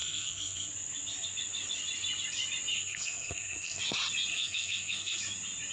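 Insects chirping in a continuous rapid pulsing trill over a steady high buzz, with a single sharp click about three and a half seconds in.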